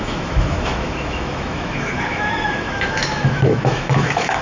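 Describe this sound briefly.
Metal utensil stirring thick flour batter in a stainless steel bowl, clinking and scraping against the sides.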